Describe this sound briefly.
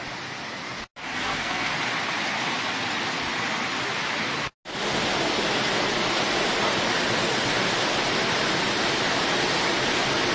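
Steady rush of falling water from a small waterfall inside a cave.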